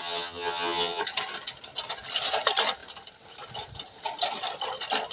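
Small plastic toy tractor with a tine cultivator pushed by hand over brick paving and loose soil: a dense clicking rattle and scrape from its wheels and tines.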